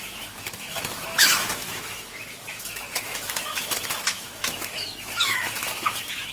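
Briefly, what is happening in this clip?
Many caged songbirds calling together: scattered short chirps and whistled rising and falling notes.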